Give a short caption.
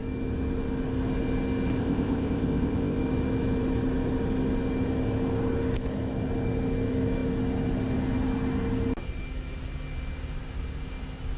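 A steady machine hum with two low hum tones and rough noise underneath.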